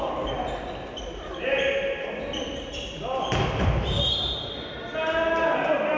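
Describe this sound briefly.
Handball match play in a large, echoing sports hall: the ball bouncing on the wooden court, and players calling and shouting.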